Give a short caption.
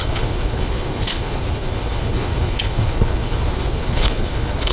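Scissors snipping through cotton t-shirt knit, cutting slits to make one continuous strip of t-shirt yarn.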